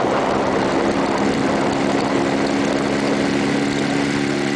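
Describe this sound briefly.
Quicksilver MX ultralight's engine and pusher propeller running steadily while taxiing over snow.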